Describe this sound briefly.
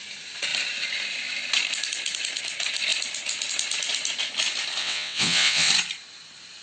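Motorized plastic toy trains running on plastic track.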